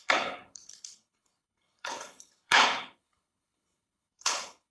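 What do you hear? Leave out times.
Plastic snack wrapper crinkling in several short bursts as it is handled.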